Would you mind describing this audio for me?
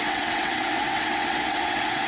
Sound effects > Other mechanisms, engines, machines
MACHPump-Samsung Galaxy Smartphone, CU Intex Quick Fill, Start, Run, Stop Nicholas Judy TDC
An Intex Quick Fill pump starting, running and stopping.
intex-quick-fill, Phone-recording, pump, run, start, stop